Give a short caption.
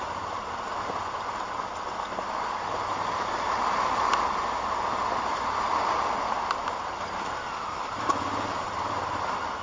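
Vehicle driving over a rough unpaved road: a steady low engine drone under continuous tyre and road noise.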